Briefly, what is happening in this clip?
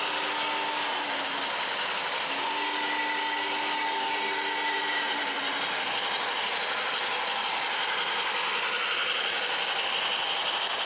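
O-gauge model trains running on three-rail track: a steady rattle and whir of small wheels and gear-driven motors.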